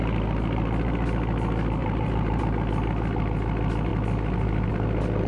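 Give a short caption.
Dodge Charger Scat Pack's 6.4-litre 392 HEMI V8 idling steadily through its exhaust, with the mid mufflers deleted and the resonators kept.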